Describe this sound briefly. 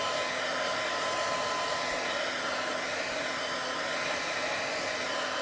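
Hair dryer running steadily: an even, unchanging rush of blown air with a thin steady whine over it.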